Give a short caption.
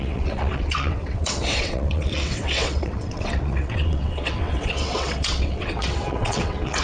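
A person chewing and biting food, with many short, crisp clicks of the mouth and food.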